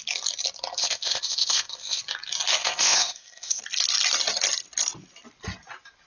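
Plastic shrink-wrap being picked at and torn off a deck of cards, crinkling and crackling, loudest about two and a half seconds in. A few light clicks follow near the end.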